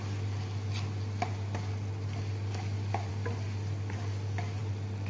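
Wooden spatula stirring and scraping a soft eggplant-and-egg mixture in a non-stick frying pan: irregular short clicks and scrapes, about one or two a second, over a low steady hum.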